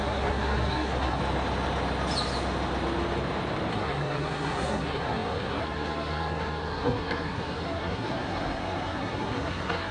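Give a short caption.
Tatra 815 truck's diesel engine running under load as it tows an Ikarus 435 articulated bus.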